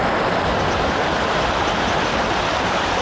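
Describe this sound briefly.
River water rushing steadily over a shallow rocky riffle, with wind buffeting the microphone.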